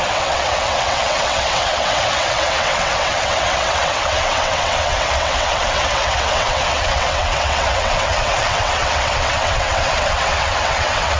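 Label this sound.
river rapids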